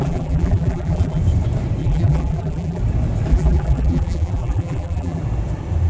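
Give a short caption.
An engine running steadily with a low, unbroken rumble that pulses slightly.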